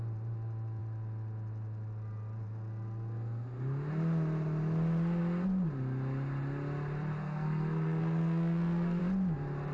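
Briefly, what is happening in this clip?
JTD turbodiesel engine heard from inside the car.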